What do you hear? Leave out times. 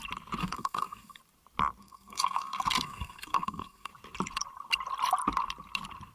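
Water sloshing, gurgling and splashing at the surface, heard through a waterproof camera housing held just under the water, in irregular surges with sharp knocks.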